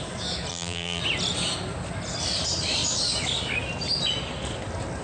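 Several birds chirping in short, overlapping calls and trills, over a steady low background noise.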